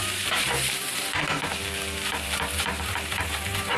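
Metal ladle stirring and pressing kimchi and pork-belly fried rice around a nonstick frying pan: irregular scrapes and taps against the pan a few times a second, over a light sizzle from the hot pan.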